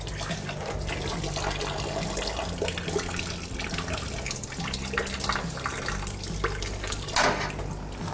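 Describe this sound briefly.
Engine coolant trickling and dripping from the radiator into a drain bucket.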